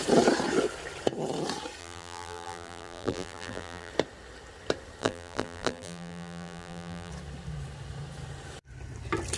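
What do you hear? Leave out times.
Chicken biryani masala cooking in a pot.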